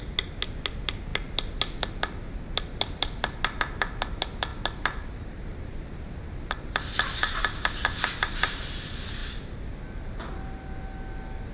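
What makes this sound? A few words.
hammer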